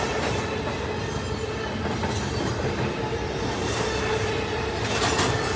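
Double-stack intermodal freight cars of a BNSF train rolling past at speed: a steady rumble of steel wheels on rail, with clacks as the wheels cross rail joints, the loudest about five seconds in.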